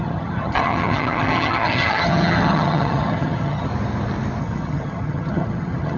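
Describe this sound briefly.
Car engines running at idle in a lot.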